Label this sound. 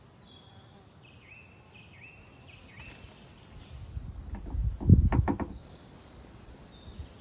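insect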